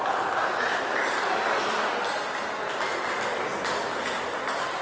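Table tennis balls clicking repeatedly off bats and tables in a sports hall, over a steady background of hall noise and chatter.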